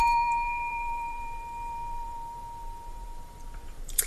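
A single struck metal chime: one clear, high ringing tone that sets in sharply and fades slowly over about four seconds.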